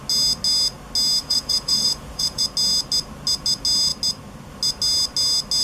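Buzzer on a homemade Arduino Morse code keyer beeping out Morse characters in high-pitched dots and dashes, one letter after another with short gaps between them, in its code-learning mode.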